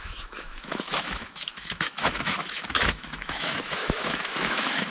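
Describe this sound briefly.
Snowshoes crunching in packed snow, mixed with nylon backpack rustling as the pack is handled and taken off; an uneven string of crunches and scuffs.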